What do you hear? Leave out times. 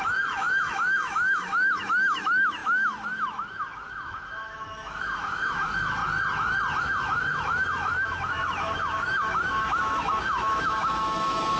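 Fire engine siren starting up with a rising wail.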